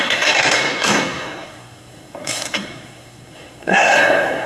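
Ratchet wrench clicking on a 7/16 nut as a canopy mounting bracket is bolted to a tractor's rollover bar, in three short spells with pauses between.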